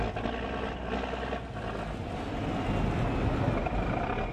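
Steady engine noise from a busy fishing harbour, with distant voices mixed in during the first couple of seconds.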